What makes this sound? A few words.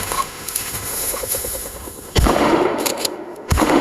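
shotgun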